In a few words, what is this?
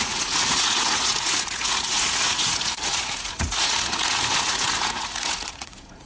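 tissue paper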